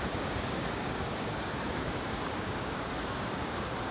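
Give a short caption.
Steady rush of a fast mountain stream tumbling over rocks.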